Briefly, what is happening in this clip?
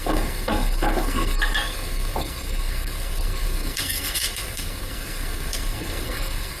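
Metal knife and spatula scraping and clinking against a metal baking tray and a glass plate as a portion of pie is lifted out and plated.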